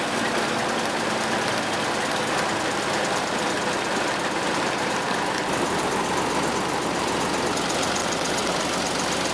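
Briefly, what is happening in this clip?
International UD18 four-cylinder gas-diesel engine running steadily.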